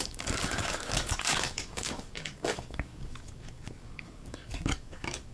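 Foil wrapper of an Upper Deck hockey card pack crinkling as it is torn open, then a stack of trading cards being slid and flipped through, with a few soft card-on-card flicks.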